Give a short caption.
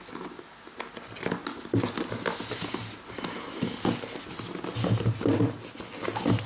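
A cardboard presentation box handled with bare hands: irregular taps, knocks and rubbing of fingers on the card as the box is turned and the tight two-part lid is worked loose.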